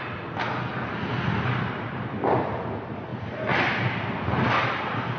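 Ice hockey play: several sharp cracks and thuds of sticks and puck, with a couple of brief hissing scrapes of skates on the ice around the middle.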